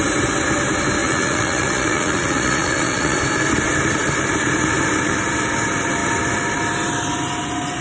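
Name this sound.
turbine engine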